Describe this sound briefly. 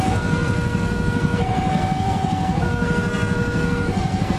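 Diesel-electric locomotive engine rumbling low and steady as it creeps along on a shunting move.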